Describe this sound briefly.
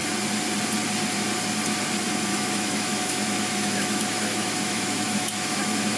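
Steady cabin hum of a Boeing 777-300ER taxiing, from its engines and air conditioning, with a few faint clicks.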